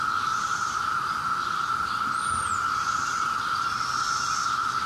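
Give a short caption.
Chorus of Brood X 17-year periodical cicadas: a steady drone at one even pitch.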